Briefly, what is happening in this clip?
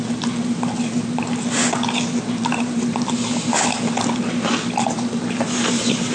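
Springer spaniel chewing food with its mouth open: faint, scattered crunches and wet mouth clicks, over a faint steady hum.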